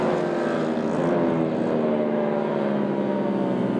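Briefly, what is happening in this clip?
Racing motorcycle engines revving hard as several bikes ride the circuit, their pitch climbing and dropping again and again with throttle and gear changes, several engines overlapping.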